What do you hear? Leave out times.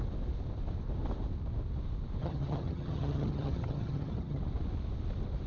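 Wind buffeting the microphone: a loud, steady low rumble with constant gusty flutter.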